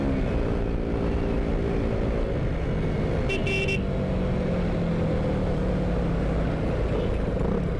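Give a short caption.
Motorcycle engine pulling under acceleration.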